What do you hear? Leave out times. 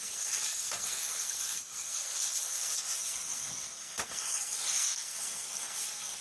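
Several Borracho No 6 ground fireworks burning at once: a dense spraying hiss shot through with crackles and sharp pops.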